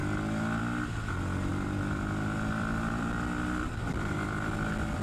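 Bajaj Pulsar NS160's single-cylinder engine accelerating hard through the gears: the engine note climbs, drops at an upshift about half a second in, climbs again, drops at a second upshift about three and a half seconds in, and climbs once more.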